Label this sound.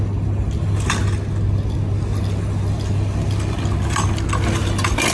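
bicycle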